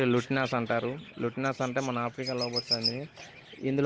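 A man talking, with a small cage bird giving a quick run of about six high chirps about two and a half seconds in.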